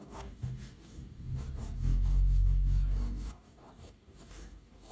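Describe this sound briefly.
Pencil sketching on paper: many short, quick scratchy strokes.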